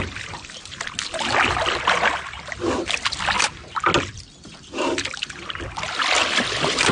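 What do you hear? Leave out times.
Small wooden fishing boat on open water: irregular sharp knocks against the wooden hull, with bursts of splashing water between them.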